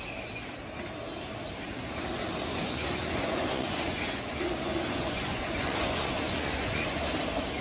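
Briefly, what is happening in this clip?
Autorack freight cars rolling past at speed.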